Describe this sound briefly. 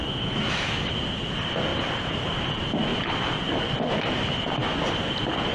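A faint, steady high-pitched tone that holds throughout.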